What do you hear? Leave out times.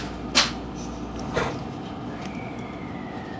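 An electric train humming at a platform.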